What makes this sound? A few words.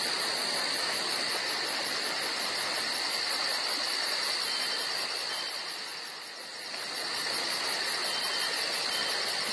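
cricket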